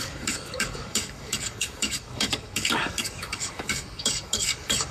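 Cutlery and dishes clicking and tapping lightly at irregular intervals, several small knocks a second.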